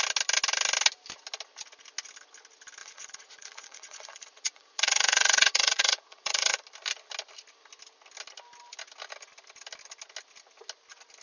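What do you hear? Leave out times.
Hand-tool work on a bench vise as it is unbolted: scattered clinks and knocks.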